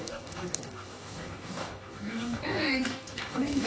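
A dog whining in short pitched whimpers, mostly in the second half.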